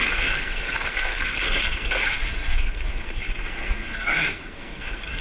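Water splashing and sloshing, with a low rumble of wind and handling noise on a wet action camera's microphone.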